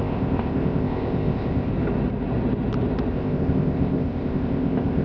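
Steady engine hum and road noise of a car driving at an even speed, heard from inside the cabin.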